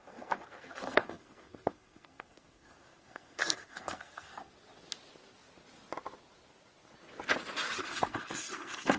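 Paper rustling and scraping as old photographs are handled and shuffled, in three bursts with a few light clicks between, the last burst the longest.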